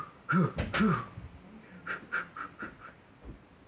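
A man's voice making three short "whoo" sounds in the first second or so, each rising and falling in pitch, followed by a few fainter short vocal sounds.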